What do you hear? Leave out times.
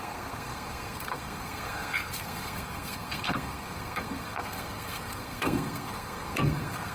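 Metal-on-metal clicks and knocks from a disc brake caliper being worked onto its bracket over new pads while its guide pin is lined up. Scattered light taps.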